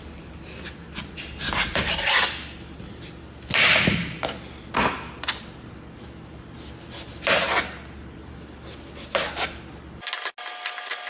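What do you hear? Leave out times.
A large kitchen knife cuts through a raw taro root on a cutting board in half a dozen separate strokes, each ending in a knock on the board.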